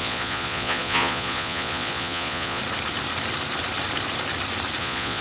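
Chicken and bottle gourd curry sizzling and simmering steadily in a pan.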